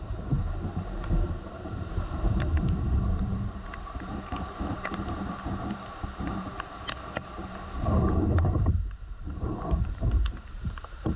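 Rain falling on corrugated metal and clay-tile roofs, with scattered sharp ticks of drops striking the GoPro, and low rumbling gusts of wind on the microphone near the start and again about eight seconds in.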